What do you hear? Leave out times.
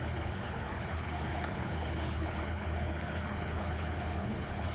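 Cabin running noise of an E5 series Shinkansen at high speed, heard from inside a passenger car.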